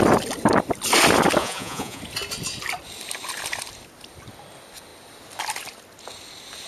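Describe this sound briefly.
Lake water splashing and sloshing as a perforated metal sand scoop is dug into the bottom and shaken to sift the sand.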